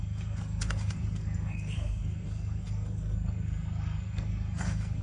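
Steady low hum of a motor running nearby, with scattered light clicks and a short rising squeak from a baby monkey about two seconds in.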